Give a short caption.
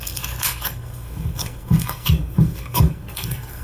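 Small beads rattling in a plastic bottle and pattering down onto slime in a glass dish as they are poured, with scattered clicks.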